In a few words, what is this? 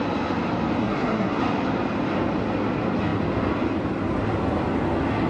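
jet airliner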